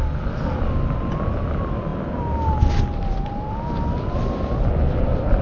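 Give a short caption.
Begode A2 electric unicycle's hub motor whining as it is ridden.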